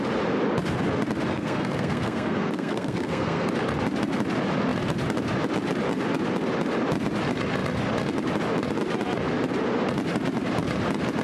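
Aerial firework shells of a professional display bursting in a dense, unbroken barrage, many sharp bangs following so closely that they run together into one continuous loud roll.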